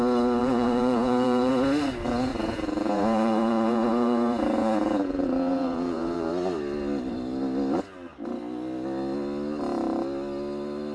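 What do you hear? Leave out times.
1994 Yamaha YZ80's small two-stroke single-cylinder engine running under load, its revs rising and falling with the throttle as the dirt bike rides along.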